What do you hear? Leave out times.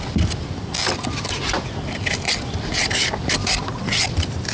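Vegetable peeler scraping thin strips of skin off green bananas in short, irregular strokes.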